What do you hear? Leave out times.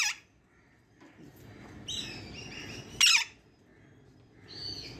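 Alexandrine parakeets calling.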